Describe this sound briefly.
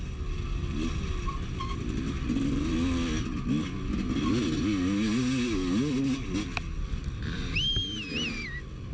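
Honda CR250 two-stroke single revving up and down as it is ridden hard over a rough trail, its pitch rising and falling with the throttle.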